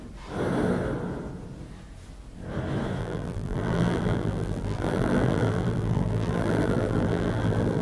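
Heavy breaths swelling and fading about once a second, over a low rumbling drone that settles into a steady hum about halfway through.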